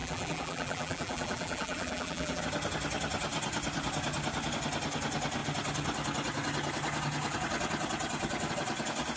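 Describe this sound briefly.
Small flame licker (vacuum) engine, converted from an old RC glow engine, running fast on a torch lighter's flame with a rapid, even mechanical clatter.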